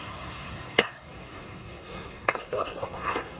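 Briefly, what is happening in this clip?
Metal ladle stirring chicken pieces in a large steel wok, with the chicken sizzling. The ladle scrapes the pan and now and then knocks sharply against its metal rim.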